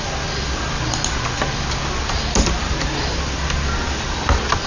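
A handful of separate keystrokes on a computer keyboard, sparse and irregular, including a quick double tap, over a low steady hum.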